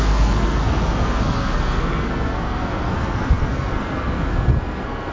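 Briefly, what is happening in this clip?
River in high flow rushing over a weir, a steady noise of churning white water, with wind buffeting the microphone in a low rumble.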